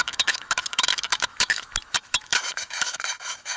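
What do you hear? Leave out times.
Constant scraping, rustling and knocking of a pet camera worn by a Jack Russell terrier, rubbing against the dog's fur and its surroundings as the dog moves.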